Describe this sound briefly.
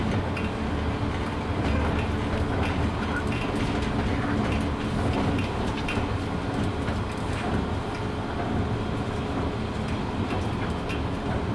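Running sound inside a JNR 183-series electric train's motor car (MoHa 182): a steady rumble of wheels and MT54 traction motors under the floor, with a few clicks over rail joints.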